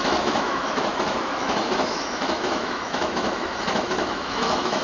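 JR E233-series electric commuter train rolling into the platform and slowing toward a stop, its wheels clicking steadily over the rail joints.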